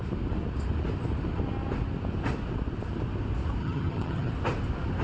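Passenger train running over a bridge, heard from inside a carriage: a steady low rumble of wheels on the track, with two sharp clicks about two and a half and four and a half seconds in.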